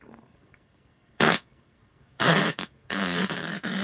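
Human farts in a quick series: a short, sharp one about one and a half seconds in, a longer pitched one about a second later, then a long pitched fart that starts near the end and carries on.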